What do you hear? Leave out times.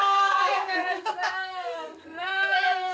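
Several young women singing together unaccompanied, loudly, holding long notes.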